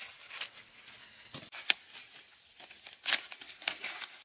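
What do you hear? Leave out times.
Dry corn husks and stalks crackling and rustling as ears of corn are snapped off by hand, in irregular sharp crackles, over a steady high insect drone.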